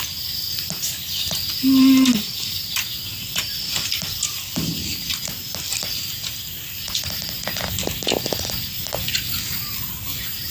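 Small clicks and cracks of cooked crab shells being picked apart and eaten by hand, over a steady high chirring of insects. About one and a half seconds in, a short hummed voice sound.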